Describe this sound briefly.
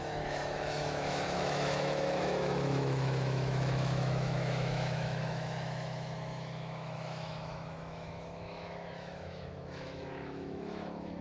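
Moki 250 five-cylinder radial engine of a 40%-scale SU-31 aerobatic model aeroplane running in flight, its pitch and loudness rising and falling as the plane manoeuvres.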